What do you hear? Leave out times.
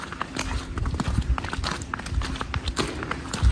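Footsteps of a person walking along a snow-covered village street, a steady run of short steps.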